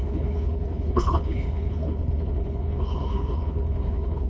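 Gulping and swallowing while water is downed quickly from paper cups: a short sharp gulp about a second in and a softer one about three seconds in, over a steady low hum.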